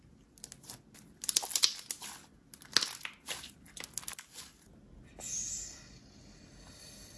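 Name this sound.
slime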